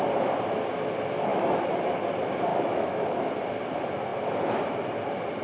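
Taipei Metro train running at speed through a tunnel: a steady dense rush of wheel and running noise on the rails.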